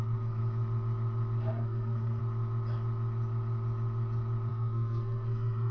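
A steady low hum with overtones, pulsing slightly in loudness, with a couple of faint small sounds about one and a half and two and a half seconds in.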